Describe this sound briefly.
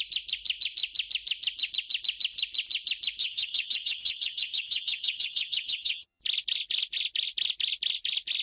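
Ciblek (bar-winged prinia) calling a fast, unbroken string of high, sharp 'kriek-kriek-kriek' notes.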